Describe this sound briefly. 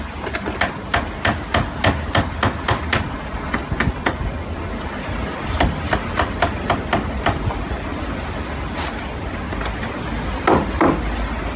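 Hammer driving nails into timber.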